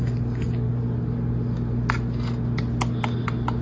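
Serving spoon scooping cracker-topped casserole out of a ceramic baking dish and into a bowl: a scatter of light clicks, scrapes and crackles from the spoon against the dish and the crackers breaking, over a steady low hum.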